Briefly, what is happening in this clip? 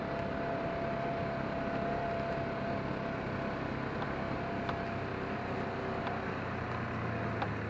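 Engine running steadily, with a steady whine above it for much of the time.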